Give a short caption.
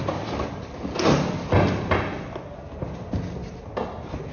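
A package being handled and opened by hand: a series of knocks, thumps and scraping sounds.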